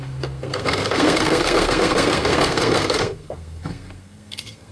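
Janome 1 Step 2319S domestic sewing machine stitching a seam through gathered cotton fabric. It runs at a fast, even stitch rate for about three seconds, then stops.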